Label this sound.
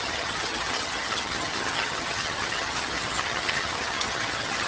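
rain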